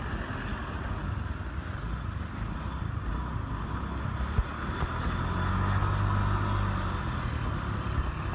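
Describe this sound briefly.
A motor scooter's engine running through town traffic.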